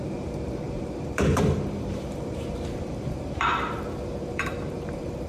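Cookware and utensils knocking in a kitchen: two quick clacks, then a louder clink with a short ring about two seconds later and a lighter tap, over a faint steady hum.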